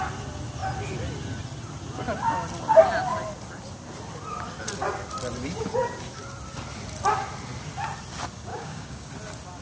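Twelve-week-old German Shepherd puppy giving short yips and barks while biting and tugging on a rag, with the loudest call about two and a half seconds in.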